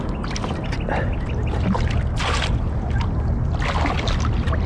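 A hooked flathead thrashing at the surface beside a kayak as it is netted: scattered splashes, with a louder splash about two and a half seconds in.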